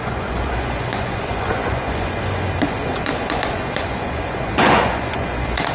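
Scattered sharp clicks and ticks, a cluster of them in the middle and a few more near the end, with one short rustling scrape about four and a half seconds in, over a low steady hum.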